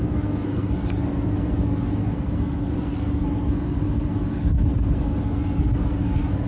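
An engine running steadily with an even, low hum. A brief low thump comes about four and a half seconds in.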